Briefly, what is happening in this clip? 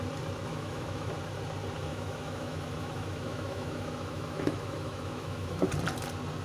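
Steady low hum over a boiling soup pot.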